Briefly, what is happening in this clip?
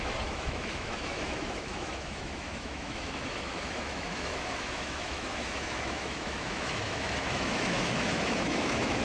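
Sea waves washing against shoreline rocks, with wind on the microphone.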